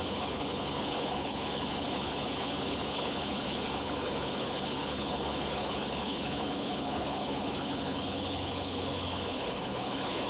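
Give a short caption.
Cabin noise of a Velocity S-FG's 180 hp pusher engine and propeller on final approach: a loud, steady drone whose low tone steps up and down several times as the power changes.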